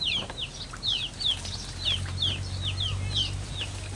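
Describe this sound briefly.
Chicks peeping.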